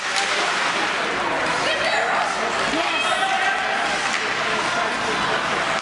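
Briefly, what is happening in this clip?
Ice hockey play in an indoor rink: sticks and puck clacking and knocking at irregular moments over a steady background of indistinct voices from spectators and players.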